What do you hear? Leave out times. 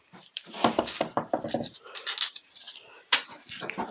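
Socket ratchet clicking in short runs as 13 mm casing bolts on a gearbox are undone, with knocks of tool on metal.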